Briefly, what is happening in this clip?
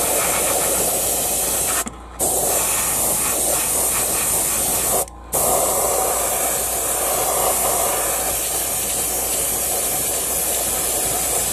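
Iwata HP-C Plus airbrush hissing steadily as it sprays light dust coats of paint, with six brief breaks where the trigger is let off.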